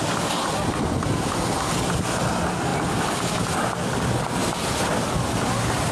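A jet ski engine running steadily as it drives water up the hose to a flyboard, under a constant noise of water spray and wind buffeting the microphone.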